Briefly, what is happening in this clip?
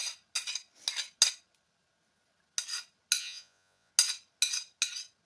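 A metal spoon clinking and scraping against the edge of a ceramic plate as diced potato and onion are pushed off it into a bowl.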